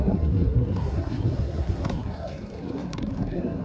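Steady low rumble of wind on the microphone and tyre noise from a bicycle rolling along a city street, with faint voices of people around.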